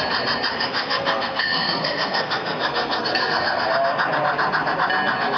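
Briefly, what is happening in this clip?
Model steam locomotive's sound unit chuffing at a fast, even beat as the engine runs along the layout.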